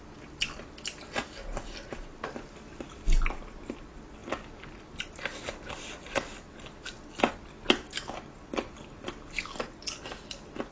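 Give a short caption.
Close-miked chewing and biting of spicy braised chicken feet: wet smacks and many small sharp clicks as skin and cartilage are bitten off the bones.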